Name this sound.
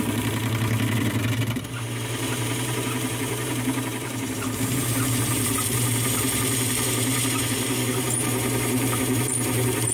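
metal lathe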